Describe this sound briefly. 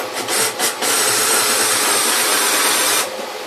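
Cordless drill boring a hole through a router table insert plate. A few short pulses come first.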